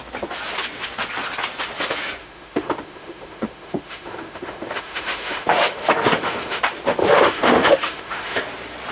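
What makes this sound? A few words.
harpsichord keyboard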